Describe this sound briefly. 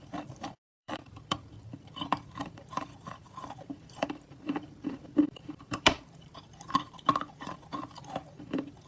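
Close-miked biting and chewing of a dense, crumbly dessert block: crisp crunching clicks and moist mouth sounds.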